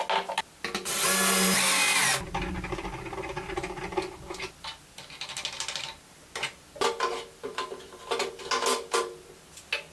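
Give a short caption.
Cordless drill/driver driving machine screws into a 3D-printed plastic block in short bursts.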